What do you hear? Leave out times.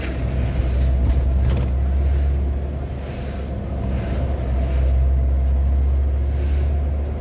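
Bus engine and road noise heard from inside the cabin: a steady low drone, with a few brief knocks or rattles.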